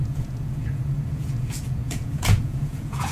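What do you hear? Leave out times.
Trading cards being handled: faint taps, clicks and rustles as a stack of cards is flipped through and set down, with two slightly louder knocks, over a steady low hum.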